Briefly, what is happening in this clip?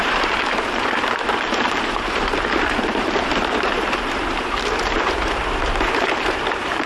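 Thin plates of fresh lake ice breaking and stacking against the shore as the floe is pushed in: a steady, dense crackle of countless small clicks and clinks.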